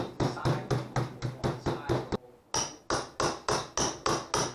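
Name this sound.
hammer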